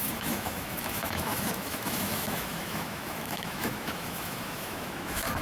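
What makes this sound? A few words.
cable handling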